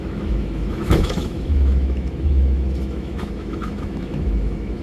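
Jeep engine running at a slow crawl over rocky ground, with uneven low rumbling and a sharp knock about a second in.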